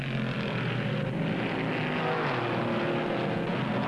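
A pack of late-1950s stock car V8 engines running flat out at racing speed, a dense, steady engine drone. The note drops in pitch about halfway through as cars go by.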